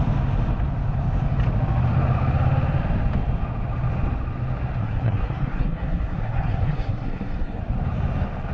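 Kawasaki Versys 650 parallel-twin engine running steadily as the motorcycle rides along a street at low speed, with constant wind and road noise on the camera's microphone.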